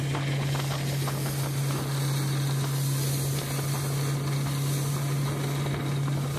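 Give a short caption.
Small boat's engine running steadily under way: a constant low drone with a rushing hiss of water and wind over it.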